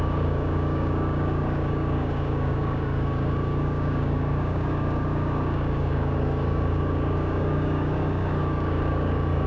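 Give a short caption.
A steady, unchanging motor drone, low and even, with a constant thin high whine over it.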